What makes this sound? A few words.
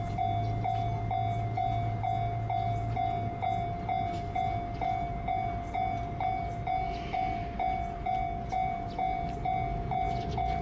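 train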